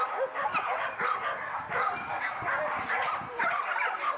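Dog barking and yipping rapidly, several short high barks a second with no pause between them.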